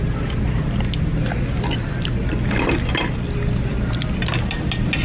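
Crab leg shells being cracked and picked apart by hand: a few sharp cracks and clicks, the strongest about three seconds in, over a steady low hum.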